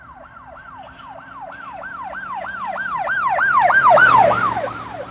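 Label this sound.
siren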